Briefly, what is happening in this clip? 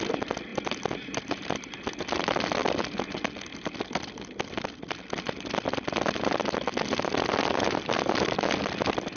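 Mountain bike descending a dirt trail at speed: tyres rolling on loose dirt, with the bike rattling and knocking over bumps and wind rushing over the microphone, surging louder several times.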